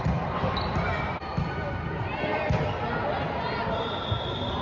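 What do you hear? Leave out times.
Volleyball rally on an indoor hardwood court: sharp slaps of the ball being passed and hit, with rubber-soled shoes squeaking on the wood floor.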